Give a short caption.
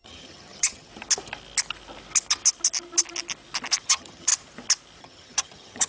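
Hamster making many sharp, high clicks and squeaks, coming irregularly and often in quick clusters.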